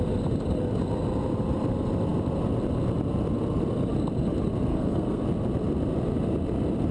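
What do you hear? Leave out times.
Motorcycle engine running at road speed, its pitch drifting slowly up and down, under loud steady wind rush on the microphone.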